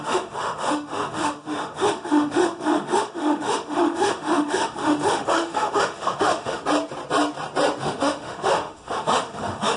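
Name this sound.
handsaw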